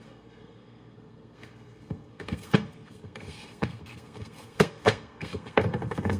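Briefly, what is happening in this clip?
Hands kneading dough in a plastic mixing bowl.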